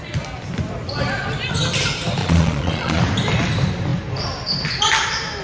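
Sound of a basketball game in a gym: a ball bouncing at irregular intervals on the hardwood floor, amid overlapping voices that echo around the large hall.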